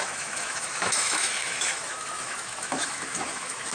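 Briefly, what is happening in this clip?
Spatula stirring and scraping thick goat-head masala in a non-stick pan, with irregular scrapes and knocks over a steady sizzle.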